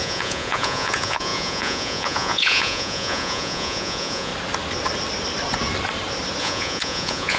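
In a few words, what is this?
insects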